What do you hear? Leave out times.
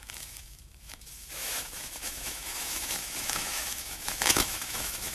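Newspaper wrapping and plastic bubble wrap being torn open and unwrapped by hand: continuous crinkling and rustling, with a few sharp cracks along the way.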